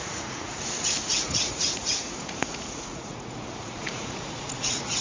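An animal's harsh, rapid squawking calls in two runs of four or five quick notes, the first about half a second in and the second near the end, over a steady outdoor hiss.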